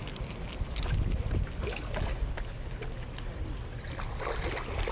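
Low rumbling wind buffeting the microphone, strongest about a second in, with faint scattered clicks.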